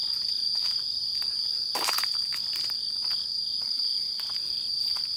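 Steady high-pitched chorus of night insects, with a short scuffing noise about two seconds in and a few faint clicks.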